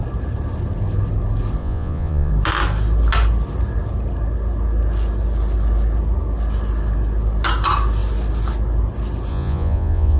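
Small glass bowls clinking lightly against a glass blender jar as spices are tipped in: two pairs of short clinks, about two and a half seconds in and again about seven and a half seconds in, over a steady low hum.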